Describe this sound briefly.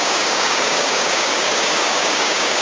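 Steady rush of water from a wide, low waterfall pouring over a rock ledge and the river riffles below it, an even hiss that does not change.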